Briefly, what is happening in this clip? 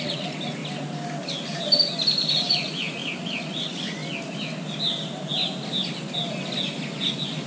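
Birds chirping in a dense, continuous chatter of short, high calls, over a steady low hum of background noise.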